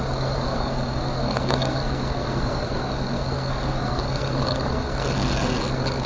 Appleton, WI, USA - Crickets Behind Warch
Humming of some machine powering Warch throughout. Frequent crackles from the recording device. This is on the path that goes below Warch towards Trever. Unclear how many crickets there are.